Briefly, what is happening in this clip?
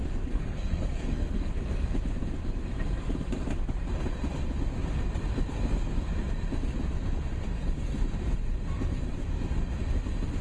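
Freight train's tank cars and covered grain hopper cars rolling past: steel wheels on the rails make a steady, mostly low rolling noise.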